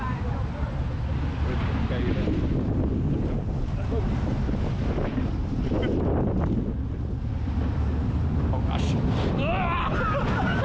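Wind buffeting an on-ride camera's microphone over the steady low rumble of an SBF Visa spinning coaster car running along its track. Riders laugh and exclaim near the end.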